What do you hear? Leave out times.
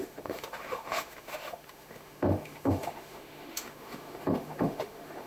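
A person chewing a mouthful of Reuben sandwich close to the microphone: soft, irregular wet smacks and lip clicks.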